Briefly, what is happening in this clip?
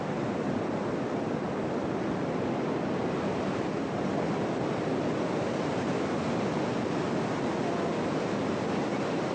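Ocean surf breaking and washing up a sandy beach: a steady, unbroken rush of water.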